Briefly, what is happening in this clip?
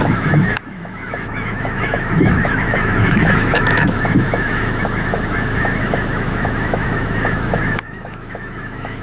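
A large flock of geese honking in flight, a dense chorus of many overlapping calls.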